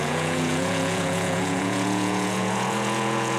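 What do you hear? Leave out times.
Mega mud truck's engine revving hard under load as the truck churns through a deep mud pit on huge tractor tires and climbs out.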